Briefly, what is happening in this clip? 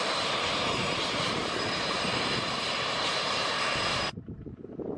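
Jet Provost's Armstrong Siddeley Viper turbojet running close by as the jet taxis, a loud, steady jet rush with a high whine on top.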